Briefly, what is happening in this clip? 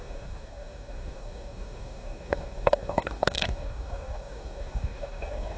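Rushing water of a clear, stony mountain stream.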